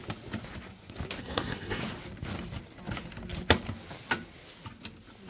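Hands handling wires and plastic connectors on a boiler circuit board: irregular small clicks and rustles, with one sharper click about two-thirds of the way through.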